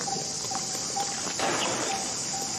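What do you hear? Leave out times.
Steady high-pitched insect chorus.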